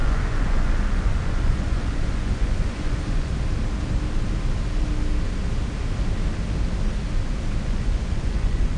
Via Bellosguardo, Trieste, Italy - nocturnal sonic scape